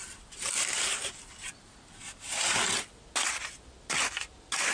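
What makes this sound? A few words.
shovel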